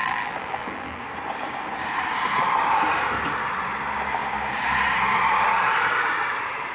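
Heil 5000 rear-loader garbage truck running. Its engine and machinery noise swells and fades three times.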